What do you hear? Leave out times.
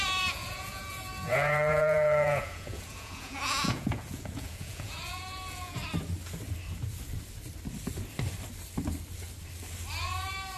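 Dorset sheep bleating, several animals calling over one another in a string of separate calls.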